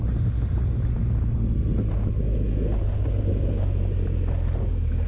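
Motorcycle engine running at a steady cruise, with wind noise on the microphone.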